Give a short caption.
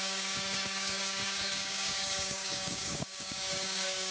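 Electric orbital sander running with a steady hum, its sanding pad rubbing over weathered teak.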